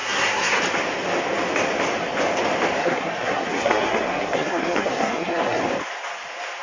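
Passenger train running over a long river bridge, heard from aboard a coach: steady wheel clatter and rumble. The deep low rumble drops away suddenly about five and a half seconds in.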